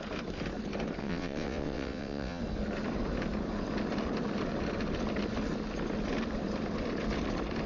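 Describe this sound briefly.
Mountain bike rolling fast down a dirt trail: steady wind rumble on the camera's microphone, with tyres on loose dirt and the bike rattling and knocking over bumps throughout.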